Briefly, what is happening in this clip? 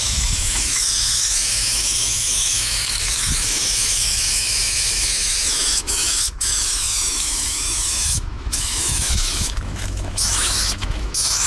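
Aerosol spray-paint can hissing in long sprays, broken by several brief pauses as the nozzle is let go and pressed again.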